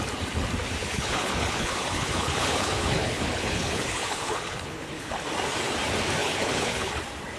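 Small sea waves breaking and washing over the shallows at the water's edge, a steady rushing surf, with wind buffeting the microphone as a low rumble.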